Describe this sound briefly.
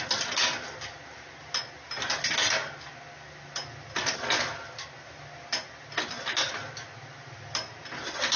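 Automated production machine running through its cycle.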